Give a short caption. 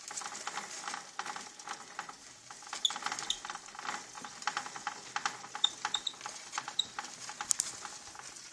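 Orange plastic hamster wheel spinning and rattling as Djungarian dwarf hamsters run and scramble in it, with irregular clicks and scrabbling in wood shavings. A steady whirring hum comes and goes in spells while the wheel turns.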